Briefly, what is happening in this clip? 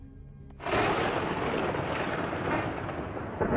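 Thunder.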